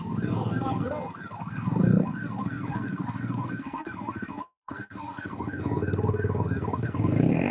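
An emergency siren yelping, its pitch sweeping up and down about three times a second, over the low running of vehicle engines. The sound cuts out for a moment about four and a half seconds in.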